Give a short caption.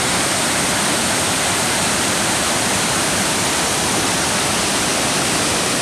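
Waterfall pouring in a broad curtain over a low, straight crest onto rocks and churning through rapids below: a steady, loud rush of water.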